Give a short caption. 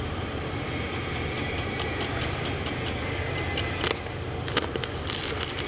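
Stick-welding arc burning an aluminium electrode on aluminium plate: a steady crackling sputter over a low hum.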